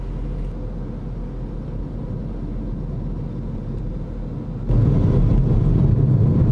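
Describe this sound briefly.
A car driving, with a steady low engine and road rumble.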